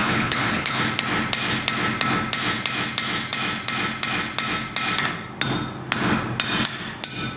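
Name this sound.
hammer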